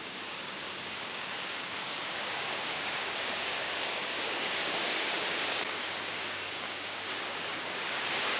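Small sea waves washing onto a sandy, rocky shore: a steady hiss of surf that swells about halfway through and again near the end.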